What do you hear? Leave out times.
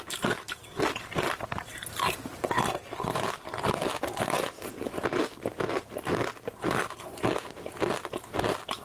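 Frozen pomegranate ice being bitten and chewed: clear ice with pomegranate seeds frozen into it, crunched in rapid, repeated bites.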